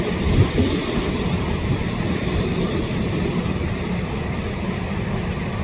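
Sea surf washing over a low breakwater: a steady rushing noise over a low rumble, with a brief louder thump about half a second in.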